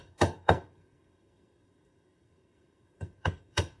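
Soft-headed mallet tapping brass pachinko nails into a wooden playfield board. A quick run of taps ends under a second in, and a second run of four or five taps follows about three seconds in, driving the nail down until it bottoms out in its drilled hole.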